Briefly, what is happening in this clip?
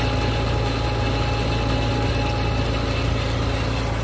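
Farm tractor engine running steadily at road speed, with road and wind noise.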